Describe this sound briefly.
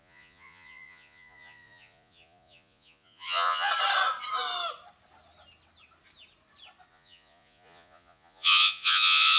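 A rooster crowing again and again.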